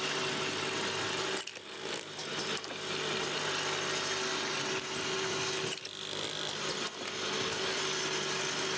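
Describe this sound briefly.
E-liquid bottle turntable filling, plugging and capping machine running: a steady mechanical clatter and hum from its drives and heads.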